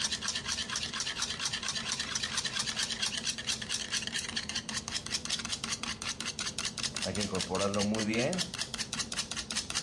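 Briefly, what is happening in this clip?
Wire whisk beating egg yolk in a small bowl, its wires scraping and clicking against the bowl in rapid, even strokes. The yolk is being whisked until foamy, the first stage of a hand-whisked emulsified dressing before the oil goes in.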